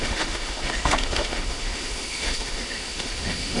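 Canyon Torque CF full-suspension mountain bike riding fast down dirt singletrack: a steady rumble of tyres over the ground with the chain and frame rattling and clicking over bumps.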